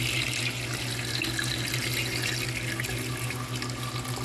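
Boiled water pouring in a steady stream into a pressure cooker, splashing onto beef trotters and whole spices as the pot fills, over a steady low hum.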